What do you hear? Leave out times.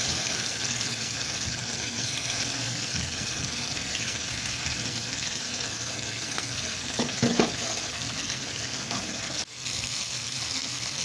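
Flour-dusted salmon steaks sizzling in hot oil in a nonstick wok.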